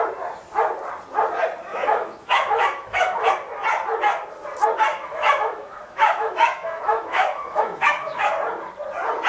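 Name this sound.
dog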